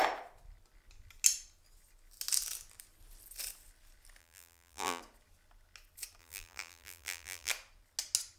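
Plastic garlic press crushing a garlic clove and handled over a bowl: a few sharp knocks in the first half, then a run of small quick clicks.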